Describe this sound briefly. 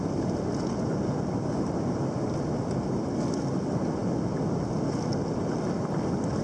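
River rapids rushing over rock, a steady loud even rush of fast water.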